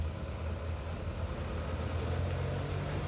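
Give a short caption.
Heavy diesel truck engines running as trucks drive off a ferry and up the ramp. A deep, steady engine drone continues throughout.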